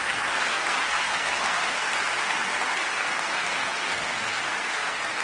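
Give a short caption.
Concert audience applauding, the clapping slowly fading.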